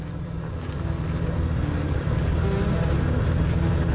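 A low vehicle rumble mixed with wind noise on the microphone, growing steadily louder.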